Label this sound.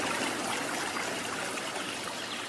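water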